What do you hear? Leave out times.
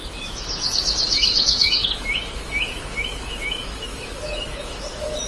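Songbirds singing.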